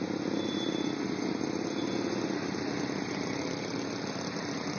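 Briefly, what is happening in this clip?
Engines of Can-Am Spyder three-wheeled roadsters and a red touring motorcycle running at low parade speed as they ride past in a line, a steady, unbroken engine drone.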